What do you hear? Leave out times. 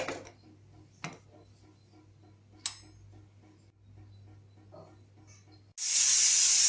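Butterfly pressure cooker letting off steam.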